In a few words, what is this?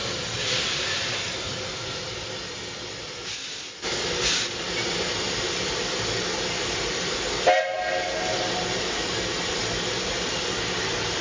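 steam locomotive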